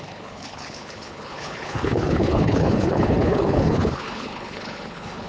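Cadence Ventilar Eros Supreme table fan running at top speed with a steady hum; about two seconds in, a much louder rough rushing noise comes for about two seconds and then stops abruptly.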